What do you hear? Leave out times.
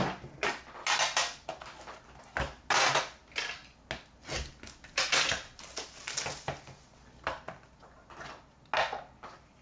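Shrink-wrap plastic being cut and torn off a hockey card tin, crinkling in irregular bursts, with knocks as the tin, its lid and the inner box are handled.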